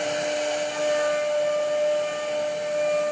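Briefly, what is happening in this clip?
CNC router spindle whining steadily as its bit carves a floral relief into a wooden board.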